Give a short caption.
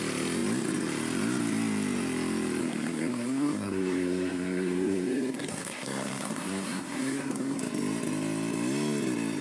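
Dirt bike engine revving up and dropping off again and again under load on a steep, rough climb, with a few brief cuts in power.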